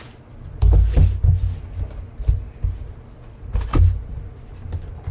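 Foil-wrapped trading-card boxes being handled on a table: a few knocks and thumps, the loudest about a second in and again about four seconds in.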